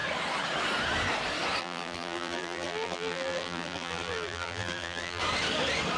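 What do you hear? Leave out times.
Electric 1/8-scale RC buggies racing on a dirt track.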